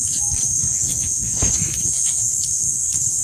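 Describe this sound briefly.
Outdoor ambience: a steady low rumble of wind on the microphone under a constant high-pitched insect drone.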